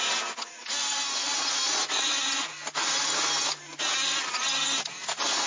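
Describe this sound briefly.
Electric drive motors and gearboxes of a 1/24-scale Diecast Masters RC bulldozer whining as the crawler drives across dirt.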